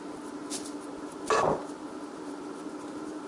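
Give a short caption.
Two sharp knocks from a glass baking dish as crumb crust is pressed into it by hand.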